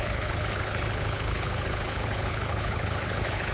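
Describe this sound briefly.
Hyundai Tucson engine idling steadily, heard from underneath the car near the exhaust.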